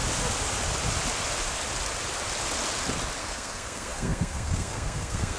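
Small waves breaking and washing over a shallow sandy beach: a steady rush of surf, with some irregular low rumbling.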